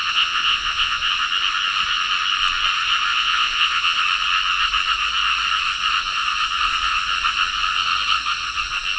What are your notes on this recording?
Early morning, Bird calls, Croak sounds, Insects sounds, Frogs sound